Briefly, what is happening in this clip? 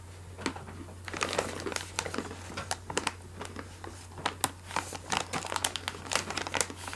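A plastic snack pouch crinkling as it is handled, in irregular crackles.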